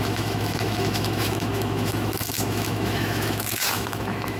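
A fabric bean bag being handled close to the microphone: scattered small clicks and crinkles, with a short, loud rasp about four seconds in.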